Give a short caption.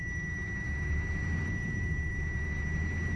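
Mercedes-Benz Actros diesel engine running above idle, heard from inside the cab, to charge the air brake system.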